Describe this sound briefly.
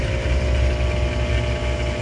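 Steady mechanical hum of running aquarium equipment: a constant tone over a low rumble and a faint hiss.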